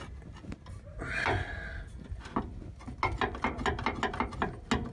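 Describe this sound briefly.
Rusty radius arm bracket and rubber bushing on a Ford E350 being wiggled and pulled by hand to work them loose.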